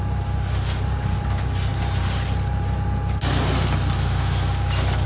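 Forklift engine idling steadily, a low even hum, with a thin steady whine above it.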